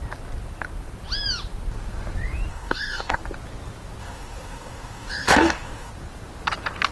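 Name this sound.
air rifle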